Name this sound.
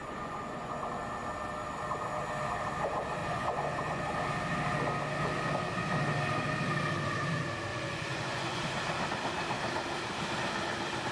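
freight train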